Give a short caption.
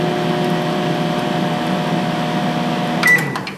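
Countertop microwave oven running with a steady hum.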